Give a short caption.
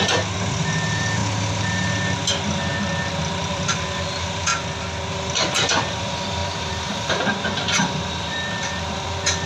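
Tracked hydraulic excavator digging soil: its diesel engine runs steadily, with sharp metallic clanks now and then.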